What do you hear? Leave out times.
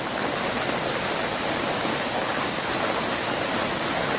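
Steady rain falling on dense leafy vegetation, an even, unbroken hiss of drops.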